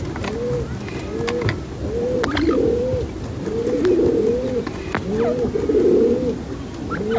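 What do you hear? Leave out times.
Soft, low bird calls.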